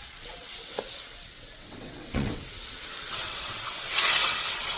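Water poured from a steel jug into a hot wok of fried curry masala, hissing and sizzling as it hits the hot metal and turns to steam. The hiss swells to its loudest a little past the middle, after a dull knock about two and a half seconds in.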